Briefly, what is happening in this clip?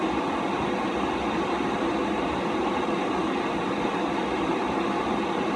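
A steady mechanical hum with several fixed tones, unchanging throughout, like a fan or small motor running.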